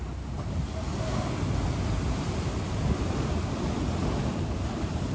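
Ocean surf breaking and washing over shoreline rocks, a rushing roar that swells about half a second in, with wind buffeting the microphone.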